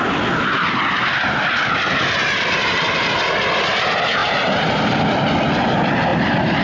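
An Aermacchi MB-339 PAN jet's single Rolls-Royce Viper turbojet roars steadily in flight as it passes. A hollow, sweeping tone in the roar dips lower about halfway through and then rises again.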